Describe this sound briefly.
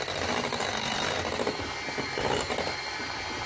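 Electric hand mixer running steadily, its beaters whirring through cupcake batter in a mixing bowl.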